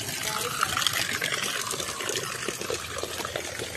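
Water trickling and splashing in small, irregular splashes.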